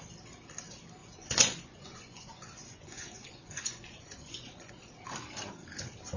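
Chopsticks clicking and scraping against a plastic plate as a child eats: a few scattered sharp clicks, the loudest about one and a half seconds in.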